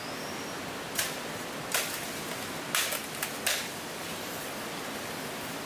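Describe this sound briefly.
A blade chopping into a bamboo stalk.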